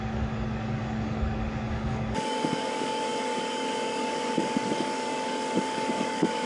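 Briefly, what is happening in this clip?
A few faint clicks and taps from an Apple Pencil being handled and fitted into a case, over a steady hum.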